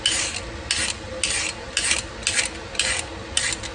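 Handheld Y-peeler scraping down raw carrots in quick repeated strokes, about two a second, each a short rasp.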